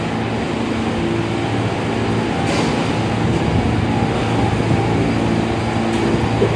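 New York City subway train rolling slowly along the platform, a steady hum of motors and wheels on rail with one sharp click about three seconds in.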